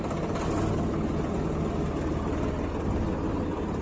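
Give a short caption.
Swaraj tractor's diesel engine running steadily, heard from the driver's seat, with a few brief rises in level.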